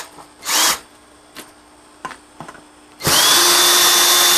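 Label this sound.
power drill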